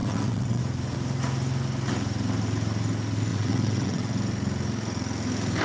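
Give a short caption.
Gasoline push lawn mower engine running steadily.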